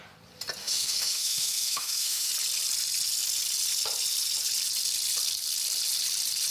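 Water starts running about half a second in and then pours steadily, like a tap or shower turned on full, with a few light knocks over it.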